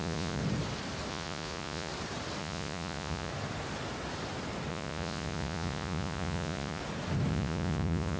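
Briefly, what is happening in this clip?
Steady rain falling with low rolls of thunder.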